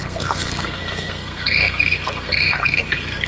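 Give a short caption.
Waterbirds calling over a marsh.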